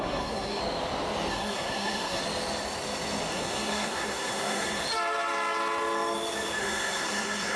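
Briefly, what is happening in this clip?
A freight train hauled by diesel locomotives approaches and passes close by, its engines and wheels growing louder.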